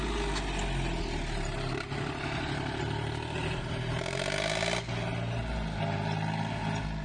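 John Deere 5036D tractor's three-cylinder diesel engine revving hard as the tractor is driven over rough ground, its pitch rising and falling several times. Two sharp knocks come about one and a half seconds in and again about four and a half seconds in.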